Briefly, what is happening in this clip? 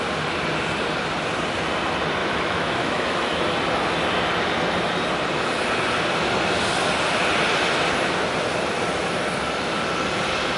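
Airliner jet engines running with a steady rushing noise.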